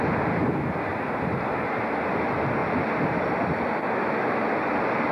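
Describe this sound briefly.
Steady rushing noise of a station platform under an overbridge.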